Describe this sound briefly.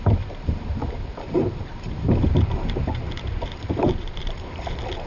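Irregular thumps and knocks against a plastic sit-on-top kayak as a swimming dog is hauled aboard.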